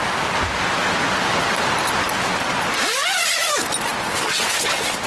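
A steady hiss in the background. About three seconds in, an air tent's door zipper is pulled open with a short rasp that rises and falls in pitch, followed by a few small clicks and rustles as the door flap is moved.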